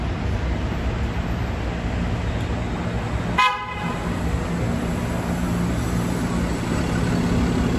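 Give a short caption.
City transit buses in traffic.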